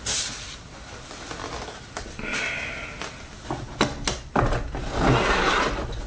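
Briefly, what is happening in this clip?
Handling noises as a large model-airplane wing is carried and lowered onto the fuselage: scattered knocks and clicks with bouts of rubbing and rustling.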